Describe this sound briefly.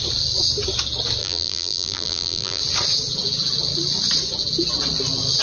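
Steady high-pitched chorus of insects chirping, with faint scattered clicks and knocks.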